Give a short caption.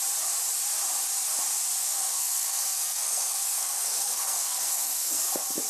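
Airless paint sprayer spraying emulsion as a sealing coat onto new plaster.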